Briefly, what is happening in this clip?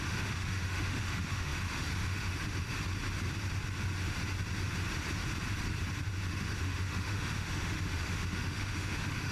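Kawasaki KLR650's single-cylinder four-stroke engine running at a steady highway cruise, a constant low drone with no change in throttle, under a steady rush of wind and road noise.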